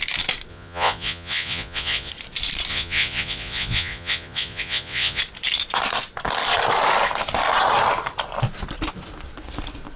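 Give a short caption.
Crinkling and tearing of a thin clear plastic wrapper being pulled off a toy minicar, with rustling of a paper insert and handling of a plastic capsule.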